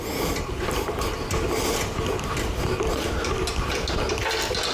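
Engine stand's crank mechanism being wound to turn a bare cast-iron engine block upright: faint small mechanical clicks and ticks, with a slightly louder clatter about four and a half seconds in.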